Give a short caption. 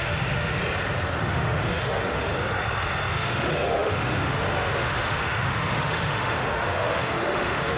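Airbus A320's IAE V2500 turbofan engines at takeoff power as the jet lifts off and climbs away: a steady, loud jet noise.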